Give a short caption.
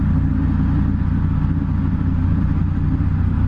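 SeaRey amphibian light-sport aircraft in cruise flight: a steady engine and propeller drone heard from outside the cabin.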